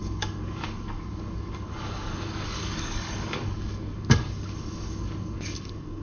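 A metal spoon stirring salad in a stainless steel bowl, with a few light clicks, then one sharp knock as the bowl is set down on the countertop about three and a half seconds in, over a steady hum.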